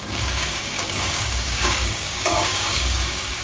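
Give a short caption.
Food sizzling as it fries in a pan, with a few short knocks and scrapes of a utensil stirring it.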